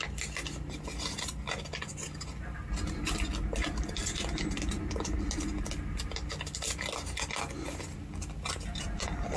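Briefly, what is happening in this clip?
Colored origami paper being folded and creased by hand, flaps tucked inside the fold: faint, scattered crinkles and rustles.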